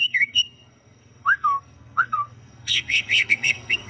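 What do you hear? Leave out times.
Caged green leafbird (cucak ijo) singing in repeated bursts of rapid, high chirping trills and short whistled notes, with brief pauses between phrases.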